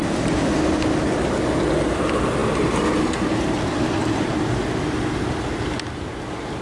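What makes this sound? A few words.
traffic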